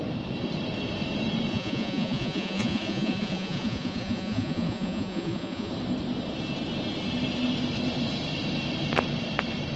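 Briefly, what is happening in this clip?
A train running in the station: a steady mechanical hum and rumble, with a few sharp clicks.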